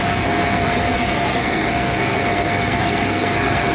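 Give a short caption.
Steady background noise, an even hiss with a thin steady whine running through it, unchanging throughout.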